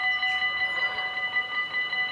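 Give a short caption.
Dutch level-crossing warning bells ringing continuously as the crossing activates and the barriers come down: a loud, steady ringing made of several fixed tones.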